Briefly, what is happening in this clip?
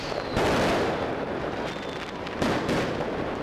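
Fireworks going off in a dense, unbroken barrage at close range: rapid launches and bangs one on top of another, with crackle between them.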